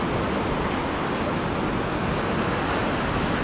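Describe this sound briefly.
Ocean surf breaking offshore and foam washing up the beach: a steady rushing noise with no let-up.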